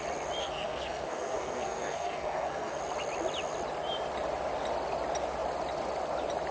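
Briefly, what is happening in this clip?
River water running steadily.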